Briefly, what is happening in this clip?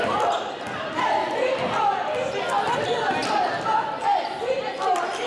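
A basketball being dribbled on a gym floor under steady crowd chatter, with short high sneaker squeaks, all echoing in a large gym.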